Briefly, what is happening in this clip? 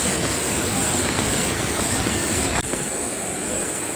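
Steady rushing noise of a mountain stream running beside the trail.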